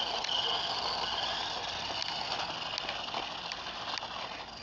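Toy RC truck's small electric motor and gears whirring as it speeds off, fading as it gets farther away, with a few sharp clicks over it.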